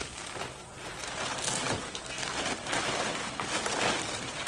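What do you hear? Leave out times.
Irregular crinkling and crackling, dotted with sharp clicks and snaps at uneven intervals.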